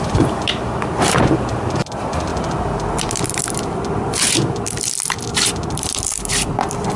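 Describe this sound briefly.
Jelly slime made with instant snow powder being stretched, folded and squeezed by hand, giving irregular wet clicks, crackles and squelches.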